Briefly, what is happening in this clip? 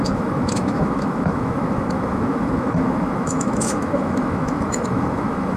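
Small metallic clicks and scrapes of a 30 bore (7.62×25 mm Tokarev) TT pistol's steel parts being handled and fitted together: the recoil spring and guide, the slide and the frame.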